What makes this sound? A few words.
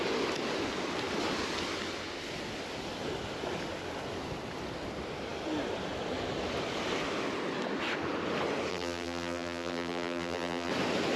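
ocean waves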